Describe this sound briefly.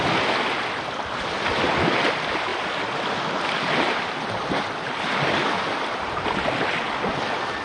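Surf washing up on the shore, mixed with wind on the microphone.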